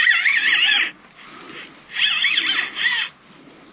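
Spinning reel being cranked in short spurts, a whirring whine that wavers with the turns of the handle, as a lure is retrieved in jerks. The first spurt stops about a second in, and two shorter ones follow in the second half.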